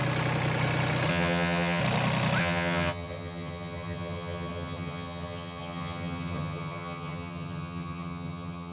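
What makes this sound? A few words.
tractor engine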